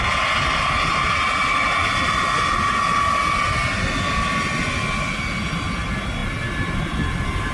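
B-52 Stratofortress's eight Pratt & Whitney TF33 turbofan jet engines running: a loud roar with a high whine on top, easing a little in the second half.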